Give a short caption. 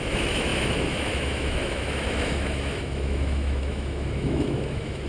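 Wind buffeting the microphone as a steady low rumble.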